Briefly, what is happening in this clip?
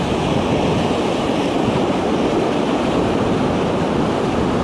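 Heavy breaking surf and wind: a steady rushing noise that slowly swells and eases.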